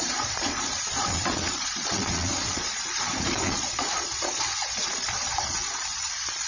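Chopped onions, garlic and ginger sizzling steadily in hot oil in a frying pan while a spatula stirs them.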